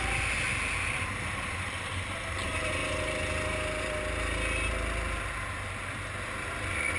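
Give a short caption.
Racing kart engine at full throttle, its pitch climbing along each straight and dropping back into the corners, several times over, with wind noise on the onboard microphone.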